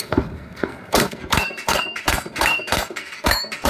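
Rapid pistol fire from a Tim Graves custom .38 Super compensated Open pistol: two shots, a pause of about a second, then eight more about a third of a second apart. Steel plate targets ring after several of the hits.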